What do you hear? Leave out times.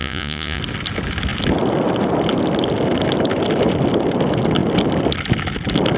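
Wind rushing over an action camera's microphone while cycling at speed in the rain.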